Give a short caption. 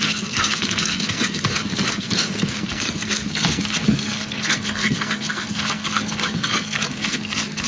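A hot parts washer runs, with cleaning fluid splashing and spattering steadily as a transmission case is scrubbed in it. A steady low hum runs underneath.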